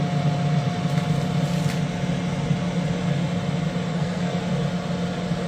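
Closed-loop stepper motor of a DIY CNC router driving an axis along its ball screw at a constant jog speed: a steady hum with a fainter higher tone above it.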